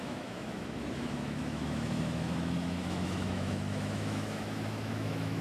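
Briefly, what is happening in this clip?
Heavy surf and breaking waves, a loud steady rush of water.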